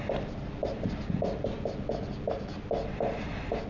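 Marker pen writing on a whiteboard: short, irregular pen strokes, two or three a second, as letters and exponents are written.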